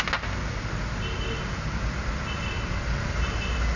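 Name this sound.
hammer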